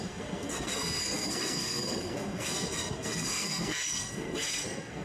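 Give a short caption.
Southeastern electric multiple unit running along the curved track past the platform.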